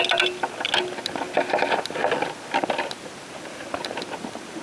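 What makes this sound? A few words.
footsteps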